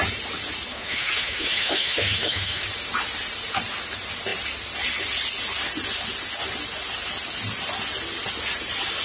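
Grated bottle gourd and sugar sizzling in ghee in a non-stick kadai over a high gas flame, stirred steadily with a wooden spatula that scrapes and taps against the pan.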